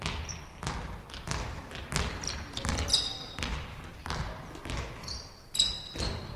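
A handball being dribbled on a sports-hall floor, bouncing in a steady rhythm about every half second or so. Two short, high squeaks come through, once near the middle and once about two-thirds through.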